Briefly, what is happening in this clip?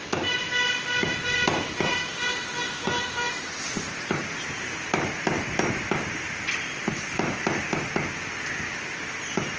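Heavy steel meat cleaver chopping mutton on a round wooden butcher's block: repeated sharp chops, mostly in quick runs of several strokes with short pauses between.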